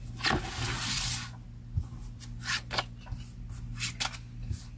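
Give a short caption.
A deck of tarot cards being spread out, handled and gathered up on a cloth-covered table: light clicks and card rustles throughout.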